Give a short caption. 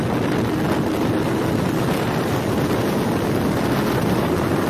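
Kawasaki Ninja 400's parallel-twin engine running hard at speed, its note climbing slowly several times, under heavy wind rush on the microphone.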